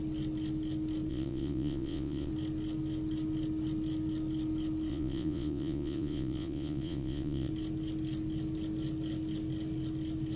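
Heavy mobile crane's diesel engine running steadily under load during a lift: a constant low rumble with a strong steady hum and a fast, even pulsing over it.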